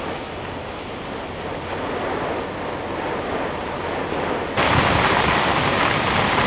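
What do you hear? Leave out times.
Hurricane wind and heavy rain, a steady rush of noise.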